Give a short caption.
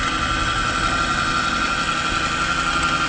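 Small electric motor of a remote-control boat whining steadily as the boat runs across the water, over a low rumble.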